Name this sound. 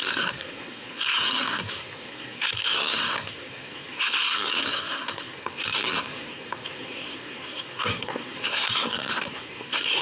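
hook knife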